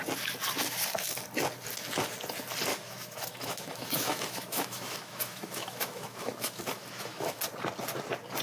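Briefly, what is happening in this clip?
Close-miked chewing and crunching of grilled pork belly wrapped in fresh lettuce and leaf vegetables.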